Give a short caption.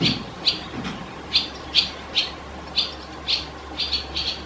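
Barn swallows calling.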